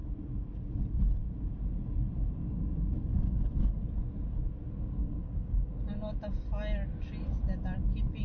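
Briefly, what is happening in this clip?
A car's engine and tyre road noise heard from inside the cabin while driving along an open road: a steady low rumble with a few faint clicks.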